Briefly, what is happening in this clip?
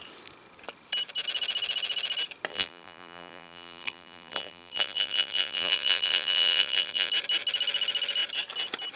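Garrett metal detector sounding a high, rapidly pulsing tone over a dug hole in stony soil, signalling metal.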